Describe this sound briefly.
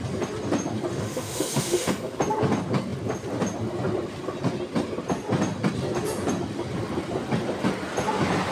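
South Western Railway electric multiple-unit train passing close over a level crossing.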